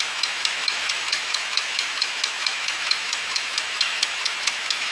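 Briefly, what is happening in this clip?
Clockwork gear mechanism of a wind-up mechanical kitchen timer ticking faintly, in a quick, even rhythm as it counts down.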